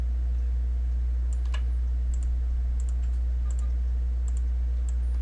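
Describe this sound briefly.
A handful of faint, scattered computer mouse clicks over a steady low hum.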